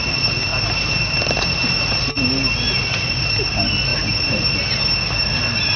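Outdoor ambience: a steady high-pitched insect drone, with a low rumble and faint distant voices underneath.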